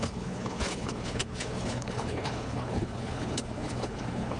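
Heavy truck's diesel engine running steadily, with several sharp clicks and knocks over it.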